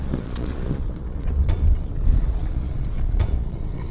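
Wind buffeting the microphone outdoors, a steady low rumble with a few faint clicks.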